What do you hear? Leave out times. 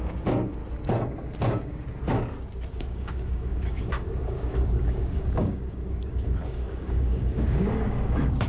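A fishing boat's engine and deck machinery running steadily with a low drone, with a few separate knocks and clicks on deck.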